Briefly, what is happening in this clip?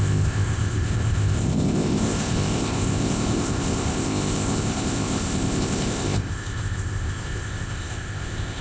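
Lego Technic V16 engine model and gearbox driven by a small electric motor, whirring steadily with its plastic gears and pistons running.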